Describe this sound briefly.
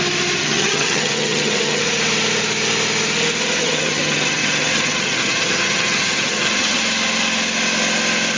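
Wheel Horse C-195 garden tractor engine running with its 42-inch single-stage snow thrower being engaged.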